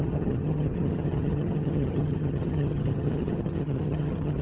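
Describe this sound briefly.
125cc motorcycle cruising at a steady speed: a constant engine drone mixed with wind rushing over the microphone.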